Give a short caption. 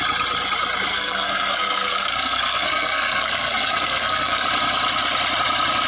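A John Deere tractor's diesel engine running steadily under load as it pulls a seed drill.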